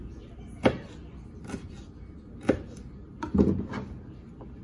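Kitchen knife dicing a bell pepper on a plastic cutting board: sharp, irregular knocks of the blade on the board about once a second, with a louder, longer clatter about three and a half seconds in.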